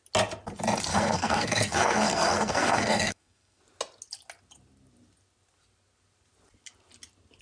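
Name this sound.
mortar and pestle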